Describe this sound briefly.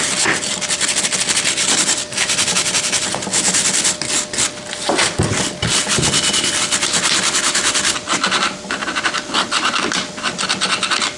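Hand wire brush and steel scraper scratching old paint, grease and dirt off a cast-iron machinist vise body, with a few knocks of the casting and tools against the bench.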